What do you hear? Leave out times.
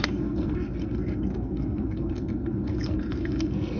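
A cat crunching dry food pellets from a plate.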